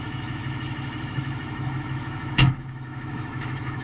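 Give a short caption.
Tractor engine and PTO-driven unloading machinery running steadily, heard through the cab glass.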